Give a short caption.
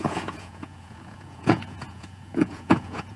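Cardboard shipping box being opened: packing tape slit and torn, with scattered sharp clicks, scrapes and rustles of the cardboard.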